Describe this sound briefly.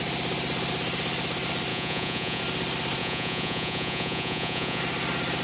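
Plywood veneer peeling machine running with a loud, steady, even mechanical hum that does not change or stop.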